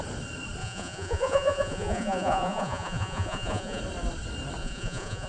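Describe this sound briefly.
Steady high-pitched insect chorus.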